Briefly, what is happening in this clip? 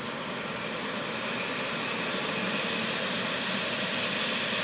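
Eurocopter EC135 rescue helicopter starting up: a turbine whine rises steadily in pitch as the engines and rotor spool up, and the whole sound grows steadily louder.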